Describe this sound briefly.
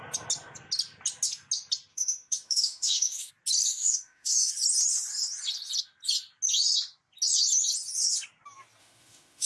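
Animal calls.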